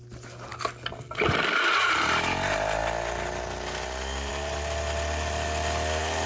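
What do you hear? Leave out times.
Homelite XL-12 two-stroke chainsaw powerhead of a 1966 US Army generator set being pull-started. A few clicks and rattles from the recoil starter come first.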